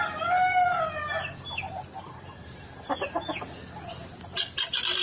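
A rooster crows once, a single long call of about two seconds. Short chicken calls follow, ending in a loud burst of rapid clucking near the end.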